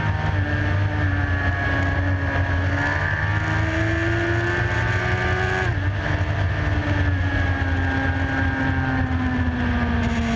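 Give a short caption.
Track-ridden motorcycle engine at high revs, heard from on board. Its note climbs and drops repeatedly with throttle and gear changes.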